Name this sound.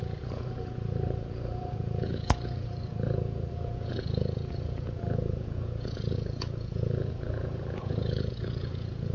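cat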